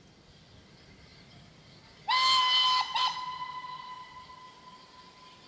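A steam locomotive's whistle: one loud blast of just under a second, a brief break, then a short second blast. Its single note fades away slowly afterwards.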